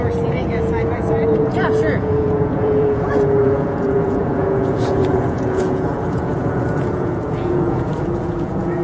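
A steady machine hum whose clear tone slowly sinks in pitch, over a continuous low rumble, with scattered light clicks and scuffs.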